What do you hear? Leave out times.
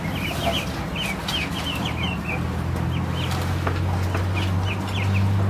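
Chickens clucking, with quick runs of short, high chirps throughout over a steady low hum.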